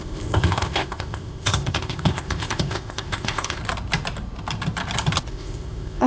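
Fast typing on a computer keyboard, a quick flurry of key clicks that stops about five seconds in. About a second later a person lets out a short, loud groan of pain that falls in pitch.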